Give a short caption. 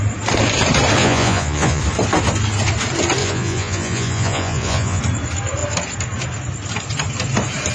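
Fantail pigeons cooing, a low rolling coo that runs on.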